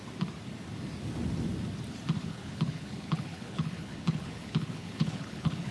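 Tennis ball bounced repeatedly on the court by the server before serving, sharp knocks about two a second with a short pause near the start, over a steady low murmur of the arena crowd.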